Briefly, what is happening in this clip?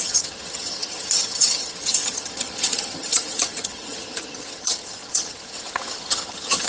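Masking tape being peeled off the edge of a painted journal page: faint, scattered short crackles and brief rips of tape lifting from paper.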